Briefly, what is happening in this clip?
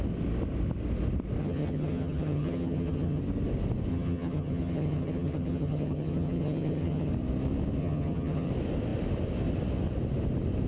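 BMW motorcycle engine pulling away and accelerating through the gears.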